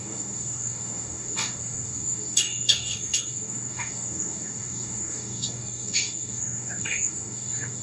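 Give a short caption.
Crickets chirring in one steady, high-pitched drone, with a few short clicks and rustles from the bonsai's branches being handled.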